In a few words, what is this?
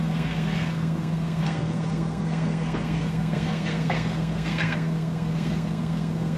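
machine hum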